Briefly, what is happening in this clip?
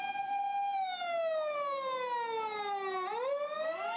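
Fire engine siren wailing in a repeating cycle.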